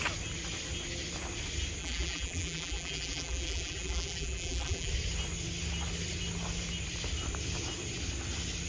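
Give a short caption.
Night insects chirping steadily in a continuous chorus over a low, steady rumble.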